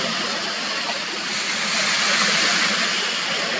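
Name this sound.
waves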